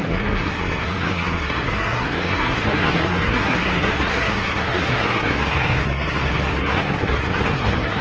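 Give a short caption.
Triumph Sprint ST 1050's three-cylinder engine running steadily as the motorcycle rides along.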